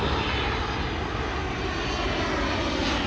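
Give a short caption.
Twin-engine jet airliners on landing approach passing low overhead.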